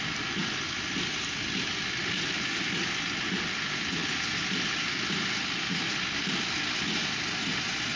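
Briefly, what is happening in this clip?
Small square baler working behind a Massey Ferguson tractor.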